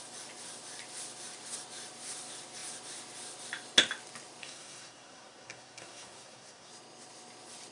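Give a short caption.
Wooden rolling pin rolling out bread dough on a table: a soft, steady rubbing, broken by a few light knocks.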